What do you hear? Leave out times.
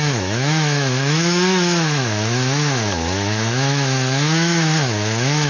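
Stihl 018 two-stroke chainsaw cutting through small logs. The engine pitch drops repeatedly as the chain loads in each cut and climbs back when it clears.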